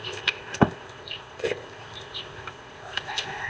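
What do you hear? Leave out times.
Metal spoons and forks clicking and scraping on ceramic plates and a glass baking dish while eating, with many short, irregular clicks.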